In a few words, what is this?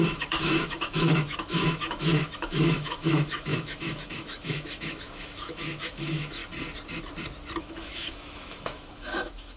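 spokeshave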